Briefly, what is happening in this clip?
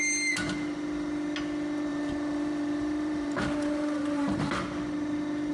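Interlocking brick press with its motor humming steadily, broken by scattered clanks of metal parts as a pair of bricks is pressed and taken out.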